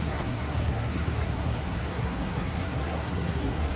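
Steady low rumble of a Thames Clippers river-bus catamaran's engines with water rushing past the hull, heard on board while the boat is under way.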